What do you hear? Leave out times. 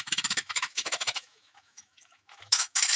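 Angle grinder fitted with a 22 mm diamond core bit, drilling through wet granite with a steady loud grinding.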